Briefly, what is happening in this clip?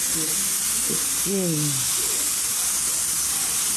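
Steady hiss of compressed air from a gravity-feed spray gun spraying colour onto kimono fabric.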